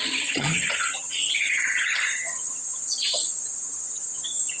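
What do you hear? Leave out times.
Forest birds calling with many short high chirps over a steady high insect drone.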